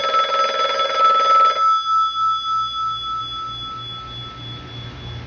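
Telephone ringing: one ring of about two seconds that then dies away, over a low hum, announcing an incoming call.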